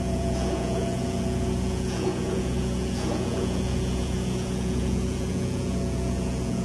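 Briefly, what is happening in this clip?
Automatic girth welder (AGW) running its capping pass along a horizontal tank seam: a steady machine hum with a low drone and a couple of steady higher tones.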